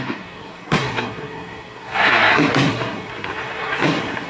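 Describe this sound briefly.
Aerial firework shells bursting in a public display.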